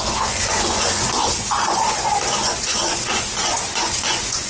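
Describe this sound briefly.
Fried rice sizzling in a frying pan while it is stirred, with a steady sizzle and many short scrapes and taps of the utensil against the pan.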